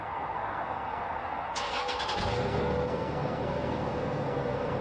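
The 2021 Toyota 4Runner's 4-litre V6 being started: the starter cranks briefly about two seconds in, then the engine catches and settles into a steady idle.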